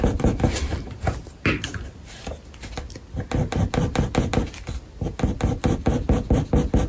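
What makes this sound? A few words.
coloured pencil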